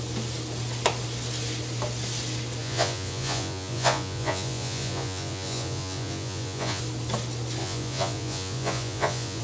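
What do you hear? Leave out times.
Seasoned ground beef sizzling in a pan while being stirred.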